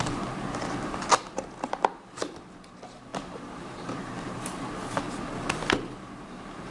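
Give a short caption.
Cardboard box being opened and handled, its flaps and polystyrene packing scraping and rustling, with scattered sharp clicks and knocks. A steady hum runs underneath.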